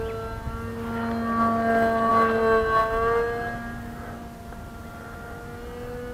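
Electric RC plane's motor and propeller whining in flight, a steady pitched drone that grows louder about one and a half to two and a half seconds in. Near the end the pitch drops as the throttle comes back.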